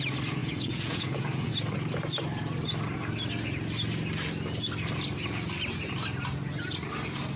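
Ducklings peeping: short high chirps repeating about twice a second, over a steady low hum.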